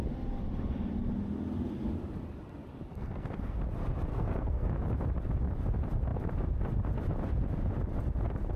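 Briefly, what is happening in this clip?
Riding in the open bed of a pickup truck.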